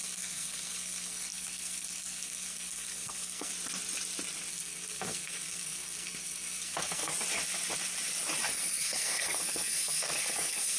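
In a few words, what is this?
frying food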